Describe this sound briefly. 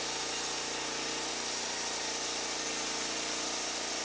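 Norwood LumberPro HD36 portable band sawmill sawing a board off a log: the engine hums steadily under load beneath the hiss of the band blade cutting through the wood.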